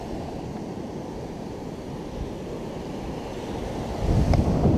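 Surf washing in on a sandy beach, a steady rush of breaking waves. About four seconds in it grows louder and heavier.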